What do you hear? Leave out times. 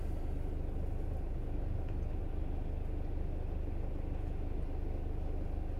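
Car being driven, a steady low rumble of engine and road noise.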